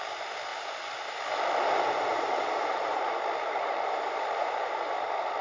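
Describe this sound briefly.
De Havilland Canada DHC-6-300 Twin Otter floatplane's two PT6A turboprop engines growing steadily louder on approach, with a high turbine whine that slides slightly downward.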